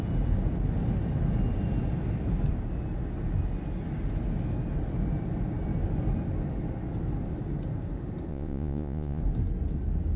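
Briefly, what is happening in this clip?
Steady road noise of a vehicle driving along a highway: a continuous low rumble of engine and tyres, with a faint whine that drifts slightly in pitch.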